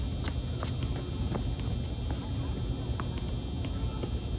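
Crickets chirping steadily, a high pulsing trill, with a few faint sharp taps.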